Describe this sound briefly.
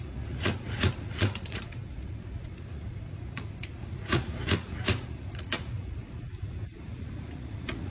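Slide hammer on a Micro Spot dent-repair power gun pulling a dent out of a steel car panel.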